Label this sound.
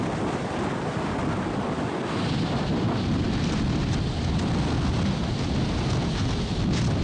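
wind noise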